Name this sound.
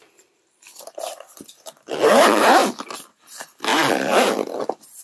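zipper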